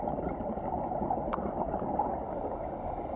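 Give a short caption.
Scuba regulator breathing heard underwater.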